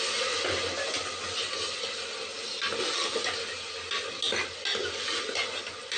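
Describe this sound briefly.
Steel ladle stirring soaked black-eyed peas into frying masala in a pressure cooker.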